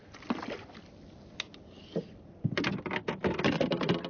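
Knocks and clatter of fishing gear being handled aboard a small boat: a few scattered sharp knocks, then a dense run of rattling and clattering for about a second and a half near the end.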